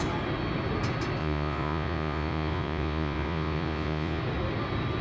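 Jet engines of an ANA twin-jet airliner running on the ground: a steady, even rumble with a thin high whine over it.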